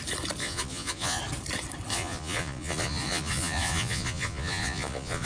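Spoon stirring thick homemade slime in a small bowl: faint sticky clicks and squelches in quick irregular succession. The slime has nearly set and is pulling clean off the bowl's sides.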